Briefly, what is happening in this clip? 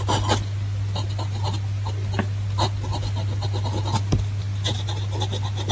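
Glass dip pen nib scratching across textured grid paper as words are written, a continuous run of short scratchy strokes with small clicks as the nib lifts and lands. A steady low hum runs underneath.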